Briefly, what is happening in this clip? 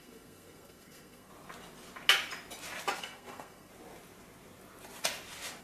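Several clattering knocks from an aftermarket car stereo head unit being handled and shifted on a table. The loudest.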